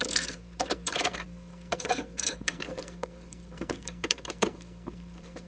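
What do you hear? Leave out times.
Chinese mini lathe running steadily, its motor and gears whining, while a parting tool cuts through aluminum round stock.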